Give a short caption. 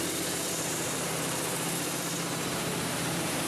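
Cummins GTA19-G2 natural gas engine of a 350 kW generator set running steadily at its rated 1800 RPM (60 Hz), a constant engine drone that holds the same pitch and level throughout.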